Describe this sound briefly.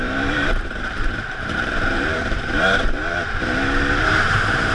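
Off-road enduro motorcycle engine under way, heard from the bike itself: revving up and down as the throttle is worked.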